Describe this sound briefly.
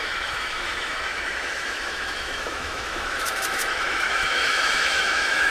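Steam train at a station.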